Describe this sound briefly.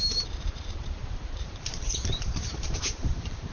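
Light, quick clicks and patters in two spells, like a dog's claws on a hard floor.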